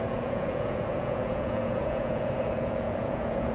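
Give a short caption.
Subway train standing at the platform just after arriving: a steady hum with a held mid-pitched drone that shifts slightly in pitch.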